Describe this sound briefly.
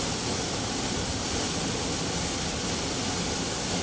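Large waterfall: a steady, loud rush of falling water that does not let up.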